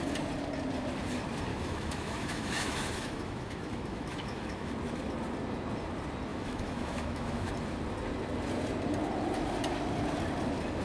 Shore View, Shore Rd, Lamlash, Isle of Arran, UK - Storm Brendan
The sound of the wind making the ropes and other lose bits bash against the masts. Recorded with Zoom H2n.
Scotland, United Kingdom